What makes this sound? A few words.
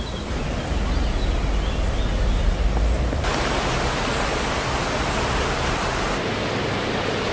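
river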